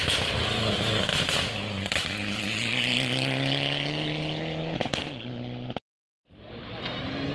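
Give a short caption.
Rally cars at full throttle on a gravel stage, engines climbing in pitch through the gears with short drops at each shift and lift, and loose gravel spraying and clattering.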